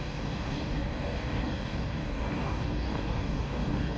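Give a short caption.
Empty steel coal hopper cars of a unit freight train rolling past, their wheels running steadily on the rails as a constant low-heavy noise.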